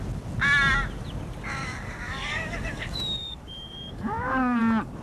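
A crow-like bird calling: about four harsh caws at uneven intervals, the last one longer and lower. A smaller bird gives two thin, high whistles in the middle.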